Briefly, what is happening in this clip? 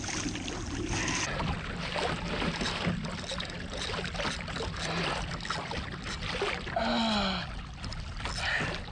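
Water lapping against a fishing kayak's hull and wind on the microphone, with scattered short clicks and knocks.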